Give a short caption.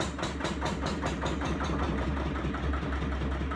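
Freshly rebuilt 1936 Lister CS 5/1 single-cylinder diesel stationary engine running just after a hand-crank start, set at 600 rpm, with a steady, even beat of its firing strokes.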